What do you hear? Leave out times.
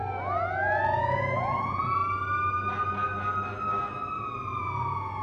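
Fire apparatus diesel engine running with a steady low rumble.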